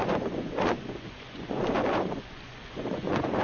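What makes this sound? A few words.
wind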